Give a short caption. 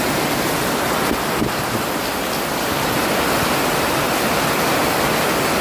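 Rain falling steadily, a continuous even hiss.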